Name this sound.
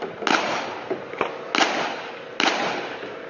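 gunshot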